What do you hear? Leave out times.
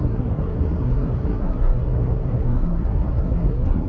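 Steady low drone of a Mercedes-Benz Actros truck at motorway speed, heard inside the cab: engine and tyre noise with a faint constant whine.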